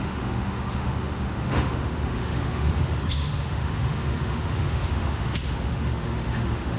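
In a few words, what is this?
ratchet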